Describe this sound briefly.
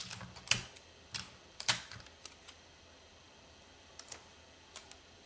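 Hands handling and pressing down the paper pages of a spiral-bound logbook while taping a checklist page onto it.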